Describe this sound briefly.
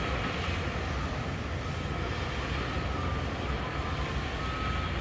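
Heavy diesel earthmoving machinery (bulldozers and dump trucks) running steadily under load. A reversing alarm beeps in short runs of repeated beeps now and then.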